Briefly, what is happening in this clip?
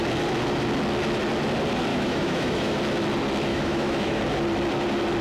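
A loud, steady engine-like drone with a constant hum that does not change throughout.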